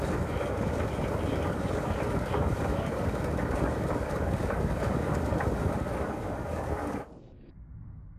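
Motor-driven honey extractor spinning loaded honey frames: a loud, steady rumble of the drum with many small rattling clicks. The sound stops abruptly about six and a half seconds in, leaving a much quieter background.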